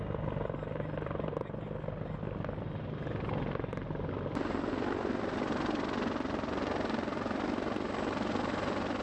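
A large military helicopter flying low overhead, its rotor and engines running steadily. It gets a little louder from about halfway through.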